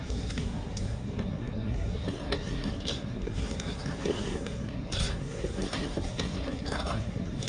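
Close-up crunching and chewing of powdery blended ice, with irregular crisp crackles as the bites break up.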